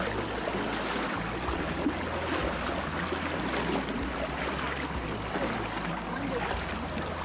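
Mountain stream water rushing steadily over rocks, with a single sharp click a little over one and a half seconds in.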